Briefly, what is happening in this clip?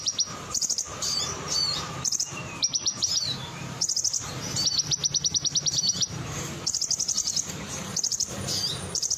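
A caged male kolibri ninja sunbird singing.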